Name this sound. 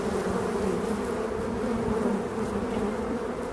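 honeybees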